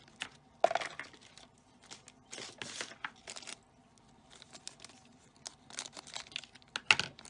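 A shiny plastic blind-bag wrapper being crinkled and torn open by hand: irregular crackling in short bursts, the sharpest and loudest crackle near the end.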